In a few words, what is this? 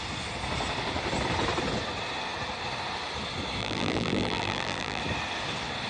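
freight train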